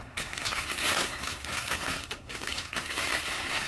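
Clear plastic packaging sleeve crinkling as a phone case is pulled out of it by hand, loudest about a second in.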